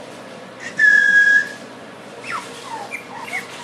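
Australian Terrier puppies whining: one long high whine about a second in, then a run of short squeaks, each falling in pitch.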